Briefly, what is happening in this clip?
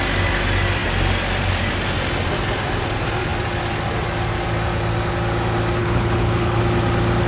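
A slow convoy of vehicles driving past.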